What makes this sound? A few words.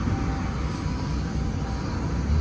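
rumble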